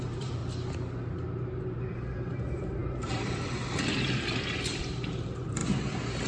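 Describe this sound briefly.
Urinal flushed by a manual chrome flushometer.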